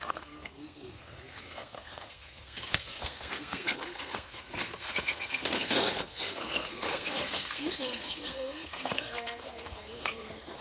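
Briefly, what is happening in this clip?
Radio-controlled rock crawler's electric motor and gears whirring in spurts as it crawls over boulders.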